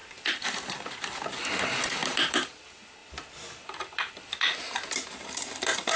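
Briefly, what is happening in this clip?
Screwdriver unscrewing the cover screws of a Topcon GTS-300 total station: a run of small sharp clicks and taps.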